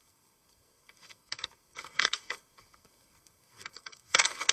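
Sharp clicks and rustles from a red deer stag feeding with its muzzle and antlers right at the trail camera, in two clusters of quick clicks, the second louder near the end.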